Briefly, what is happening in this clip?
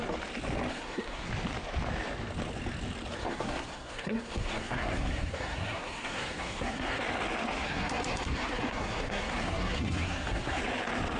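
Wind buffeting the microphone over the rattle and tyre noise of a mountain bike ridden along a dirt trail.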